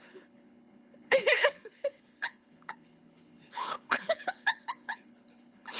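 People laughing in short bursts: a loud burst, then a run of quick chuckling pulses, then another near the end, over a steady low hum.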